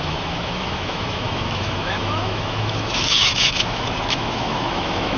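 Steady outdoor background with a low hum, and a brief burst of rustling close to the body camera's microphone about three seconds in.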